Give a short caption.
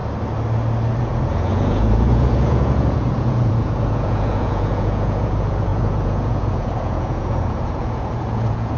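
Caterpillar C15 diesel engine of a Peterbilt 389 truck running in slow traffic, a low steady hum.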